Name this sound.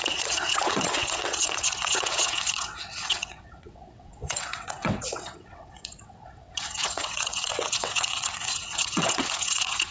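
fishing reel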